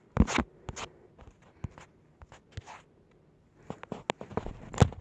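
Handling noise of a phone being moved and turned around close to its microphone: brief rubbing scrapes and a few sharp clicks, spread unevenly with quiet gaps between them.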